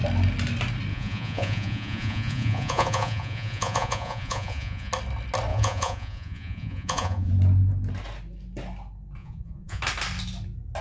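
Small marbles rolling down a wavy groove carved in a wooden plank: a low rolling rumble with many rapid clicks and clatters as they knock against the wood, each other and a clear plastic jar they drop into. The clicking thins out to a few scattered knocks over the last few seconds.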